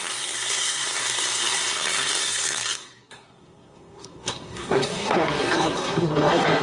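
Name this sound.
welder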